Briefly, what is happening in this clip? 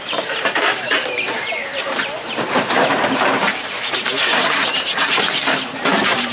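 Scattered clicks and light knocks of tranquilliser-dart parts and syringes being handled in a dart kit case, over the low murmur of onlookers' voices.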